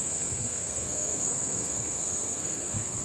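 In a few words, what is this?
insects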